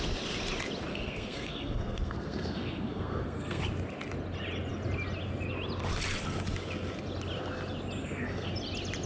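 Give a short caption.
Wild birds chirping and singing on and off over a steady background hiss of the outdoors.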